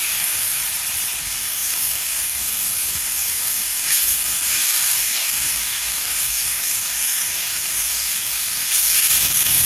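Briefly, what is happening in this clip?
Marinated masala fish steaks sizzling loudly in hot oil on an iron tawa, a steady spitting hiss that swells louder several times as more pieces are laid into the pan.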